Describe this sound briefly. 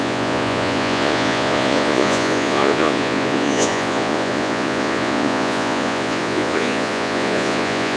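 Dense, slow-moving road traffic.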